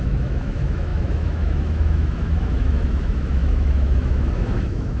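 Busy city street ambience: a loud, steady low rumble of passing road traffic.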